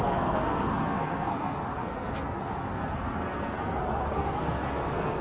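Road traffic going by: a steady rush of tyre and engine noise that is strongest near the start and slowly fades.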